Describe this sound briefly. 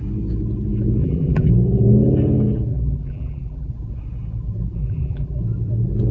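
Low, steady rumble of a car engine running.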